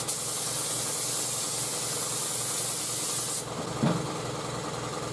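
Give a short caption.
Gravity-feed air spray gun hissing steadily as it sprays metallic base coat, over a steady mechanical hum.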